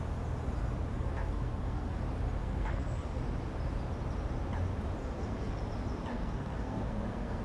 Soundscapes > Urban
A recording of a nature park in Kings Cross, London. Day time.
ambience, city, filed, outdoors, park, recording, urban